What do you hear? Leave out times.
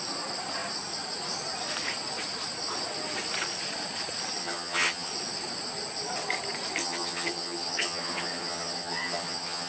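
Insects droning steadily in a high, even tone.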